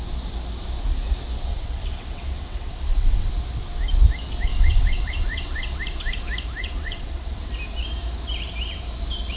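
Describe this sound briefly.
Distant low rumble and faint hum of an approaching CSX freight train's GE diesel locomotive.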